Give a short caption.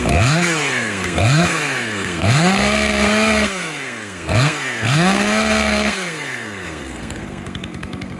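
Freshly rebuilt Stihl MS661 two-stroke chainsaw idling steadily.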